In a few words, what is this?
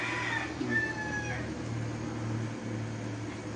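rooster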